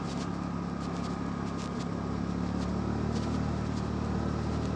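Honda Dio scooter's small single-cylinder engine running steadily while the scooter is ridden along the road.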